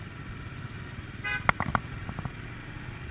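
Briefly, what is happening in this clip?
Scooter ride in city traffic.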